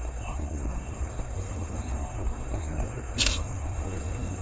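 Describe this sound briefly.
Outdoor summer ambience: a steady high-pitched insect drone, typical of crickets, over a low steady rumble, with four short sharp ticks scattered through.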